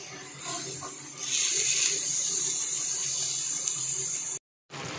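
Silicone spatula stirring minced mutton in water in a pot: a wet, sloshing mixing sound over a steady hiss, broken by a brief silent gap near the end.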